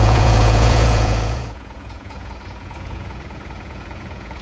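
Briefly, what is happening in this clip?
Diesel tractor engines running.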